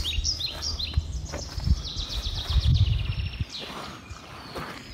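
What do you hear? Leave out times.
Songbirds singing outdoors.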